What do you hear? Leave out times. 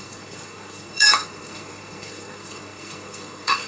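Metal spoon clinking against a ceramic bowl as salad is stirred. A couple of clinks come first.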